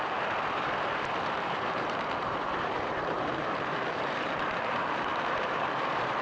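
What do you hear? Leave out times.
Garden-scale model train rolling along its track, heard from a camera riding on it: a steady whirring rush of wheels and drive on the rails.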